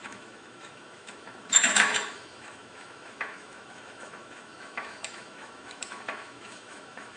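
Light metal clicks and ticks of hub parts and a hand tool on the axle of a Shimano coaster-brake hub as a nut is turned by hand, with one louder metallic clatter about one and a half seconds in.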